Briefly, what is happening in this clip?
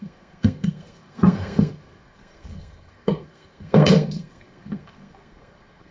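Hand wood carving at a table: a series of short wooden knocks and scrapes as chisels and gouges are handled and set down on a carved relief panel, the panel is shifted on the tabletop, and a chisel cuts into the wood.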